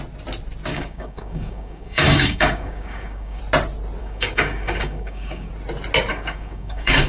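Knocks and taps against a baby cot's divider panel, made by a baby's hands and a plastic toy: light clicks throughout, with one sharp loud knock about two seconds in and another near the end.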